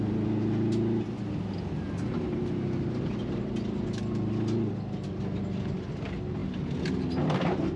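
Rally car engine heard from inside the cabin under hard driving. Its note holds and then breaks with gear changes about one and four and a half seconds in, and it climbs again near the end. Sharp clicks of gravel hit the car throughout, with a brief rush of noise about seven seconds in.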